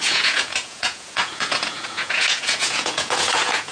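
Pages of a thick-papered colouring book being handled and turned: soft paper rustling with a string of sharp clicks and flaps, most of them in the last second and a half.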